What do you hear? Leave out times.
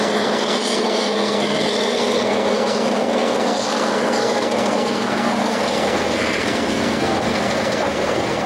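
DA-class diesel-electric locomotive DA 1431 hauling a train up a grade, its EMD two-stroke diesel running steadily under load. Passenger carriages roll past with their wheels clicking over the rail joints.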